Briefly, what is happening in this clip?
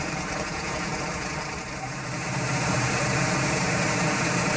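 A heavy military truck's engine running slowly.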